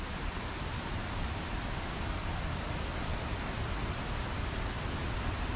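Steady rushing noise of falling water: an even hiss over a low rumble.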